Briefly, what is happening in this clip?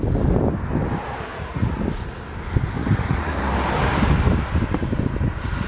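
Wind rushing over the microphone of a camera on a road bike descending at speed: a loud low buffeting rumble with gusts that swell and fade.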